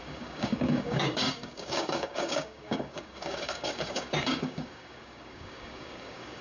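Dishes and utensils clattering: a quick run of clinks and knocks starts about half a second in and stops a few seconds later.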